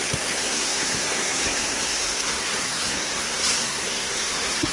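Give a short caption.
Steady rush of falling water from a mountain waterfall, with a few sharp taps and brief rustles over it.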